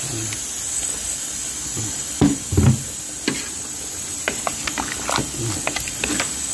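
Cooking utensil knocking against a pot of pork feet in broth: one sharp knock about two seconds in, then a duller thump and scattered light taps as a wooden utensil is worked among the pieces.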